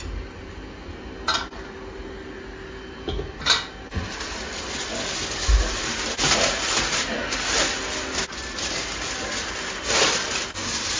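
Two sharp metal clinks as the parts of a cast-iron grill stand and pan are fitted together. Then, from about four seconds in, aluminium foil crinkling and rustling continuously as it is spread and pressed into the pan.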